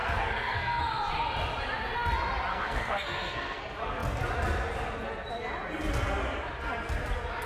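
Rubber dodgeballs bouncing and thudding on a wooden gym floor at irregular intervals, over the overlapping chatter of players in the gymnasium.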